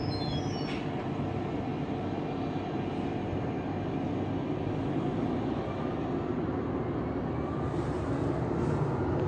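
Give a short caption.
Alstom Régiolis multiple unit at a station platform.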